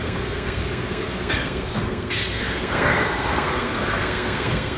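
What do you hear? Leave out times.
Thermoforming machine cycling: bursts of air hiss and sharp clunks as its platen and clamp frame move, over a steady machine hum.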